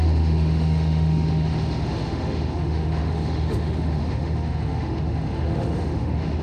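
A vehicle's engine droning steadily with road noise, heard from inside the moving vehicle on a wet highway. The drone is loudest at the start and eases a little after about two seconds.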